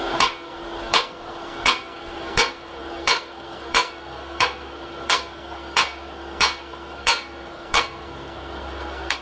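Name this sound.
hammer on anvil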